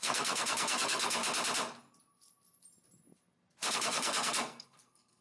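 Fully automatic submachine gun firing two bursts of rapid, evenly spaced shots: a longer burst of about a second and a half, then a shorter one of under a second a couple of seconds later. Each burst rings off briefly in the indoor range.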